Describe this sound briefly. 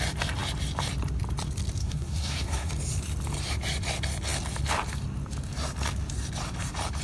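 A steel knife blade sawing down through the charred, crusty skin of a fire-roasted pineapple, a quick run of short scraping strokes.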